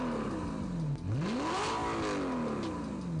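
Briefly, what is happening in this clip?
Audi R8 with an Armytrix titanium valvetronic exhaust, standing still: the engine idles.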